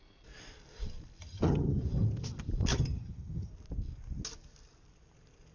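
A BMX bike rolling on wet asphalt: a hiss of tyres and air, then a loud rumbling burst with knocks and clanks of the bike about one and a half seconds in. Sharp clacks follow at about two and a half and four seconds in.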